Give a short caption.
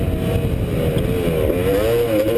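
Motocross dirt bike engine revving up and down again and again as the rider accelerates, shifts and rolls off the throttle around the track, heard close up from the rider's helmet.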